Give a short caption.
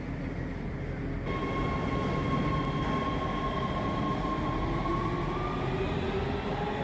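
LA Metro subway train moving through an underground station: rumbling wheel and rail noise with a steady high-pitched whine and an electric motor tone rising in pitch as the train gathers speed.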